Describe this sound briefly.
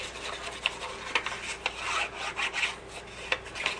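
Paper being handled by hand.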